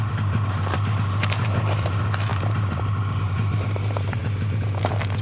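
A vehicle engine idling: a low hum that holds steady throughout, with a few faint ticks over it.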